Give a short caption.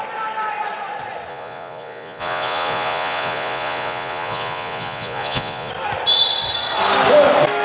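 Basketball game sound in a large arena: the ball bouncing on the hardwood court under crowd noise, with a man's voice.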